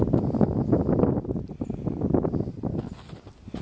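Footsteps crunching through snow, a dense run of crackly steps that grows fainter about three seconds in.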